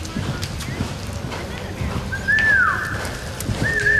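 A reining horse's hoofbeats on soft arena dirt as it lopes its circles, with a loud whistle about two and a half seconds in, held briefly and then falling in pitch.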